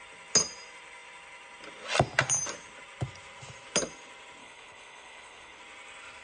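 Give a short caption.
Burstfire Gen 2 case annealing machine running with a .50 BMG wheel kit: a steady machine hum under irregular, sharp metallic clinks of brass cases knocking as they feed through. There are about a dozen clinks.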